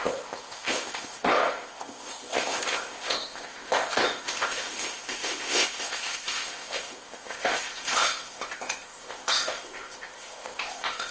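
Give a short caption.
Cardboard and a plastic bag rustling as an engine stand is unpacked, broken by a series of sharp metallic clanks as its steel parts knock together.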